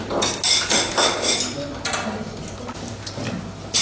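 Metal serving tongs and utensils clinking against plates and trays, a few sharp clinks in the first second and a half, over background voices.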